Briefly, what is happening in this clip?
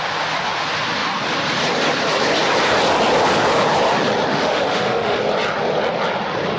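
Jet fighter taking off on afterburner.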